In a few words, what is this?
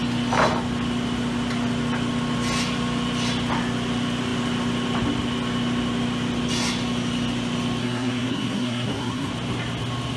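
sawmill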